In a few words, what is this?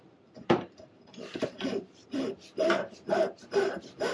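faucet hose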